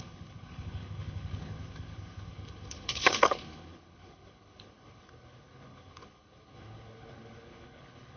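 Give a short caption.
Bonsai wire being drawn off a loose coil and wrapped around a ficus branch by hand: light metallic jangling and rustling of the wire.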